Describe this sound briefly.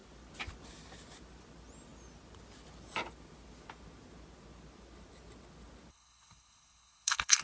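Pencil scratching on sketchbook paper in short strokes, with a few scattered sharp clicks and long quiet stretches between.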